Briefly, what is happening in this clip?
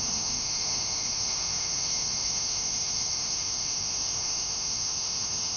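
A dense chorus of cicadas buzzing steadily at a high pitch.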